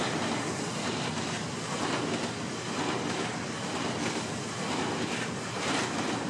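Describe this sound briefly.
JR West 287 series electric multiple unit passing close by, its wheels clattering over the rail joints in a fast run of clicks.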